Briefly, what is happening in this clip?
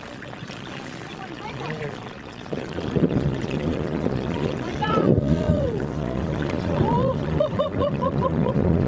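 Glacier ice front calving.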